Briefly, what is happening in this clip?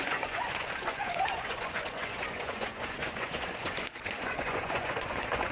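Busy train-station rush-hour ambience: many commuters' footsteps and a murmur of voices.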